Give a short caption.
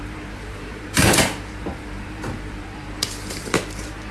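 Kitchen containers and utensils being handled and set down on a stainless steel counter: several separate knocks and clatters.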